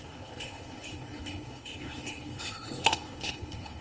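A few light metallic clinks of a metal spoon as ghee is spooned into a nonstick frying pan, the sharpest and loudest about three seconds in, with a short ring after it.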